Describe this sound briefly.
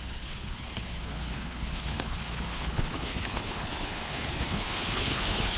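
A car driving through a flooded street: its engine runs low while its tyres hiss through the standing water.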